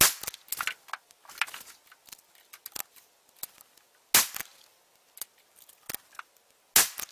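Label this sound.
rifle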